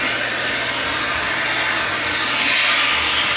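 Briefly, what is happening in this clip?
Vacuum cleaner running steadily through a hose and narrow floor nozzle, sucking up clumps of dog hair along a hardwood floor edge. The rush of air swells and eases as the nozzle moves and catches hair.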